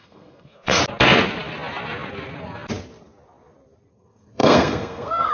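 Fireworks going off: two sharp bangs in quick succession about a second in, with crackling that fades over about two seconds. After a short silence comes another loud bang, followed by a long whistling tone that slowly falls in pitch.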